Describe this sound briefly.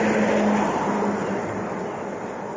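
Road traffic noise: a passing car's tyre and engine sound swelling steadily as it approaches. After an abrupt cut, a louder vehicle passes close by with a low engine hum and fades away.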